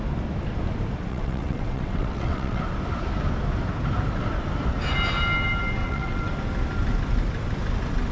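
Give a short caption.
City street traffic rumbling steadily.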